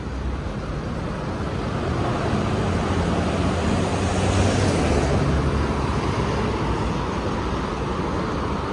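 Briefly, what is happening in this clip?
City street traffic.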